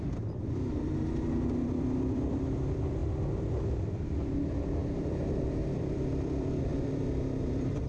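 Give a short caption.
Honda VFR800 motorcycle's V4 engine heard from on board, pulling away and climbing in rising sweeps through the gears.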